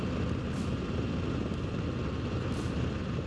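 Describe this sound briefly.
Harley-Davidson 2024 Road Glide's Milwaukee-Eight 117 V-twin running steadily while the bike is ridden, with road and wind noise.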